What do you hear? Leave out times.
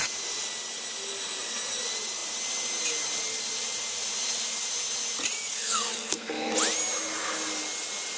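Dremel rotary tool with a cut-off wheel grinding through the steel anti-theft breakaway bolt of a Honda CR-V ignition assembly: a high-pitched whine that jumps in loudness between stretches of cutting.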